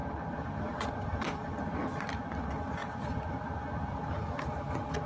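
Stiff album cards handled by hand: a scatter of short taps and clicks as they are shuffled, the loudest about a second in, over a faint steady hum.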